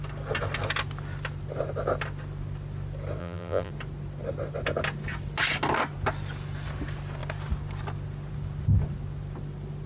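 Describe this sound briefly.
Pencil sketching on spiral-bound sketchbook paper: short, irregular scratchy strokes with pauses between them.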